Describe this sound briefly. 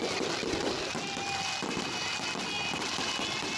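Fireworks display at close range: a rapid run of sharp crackling pops and bangs.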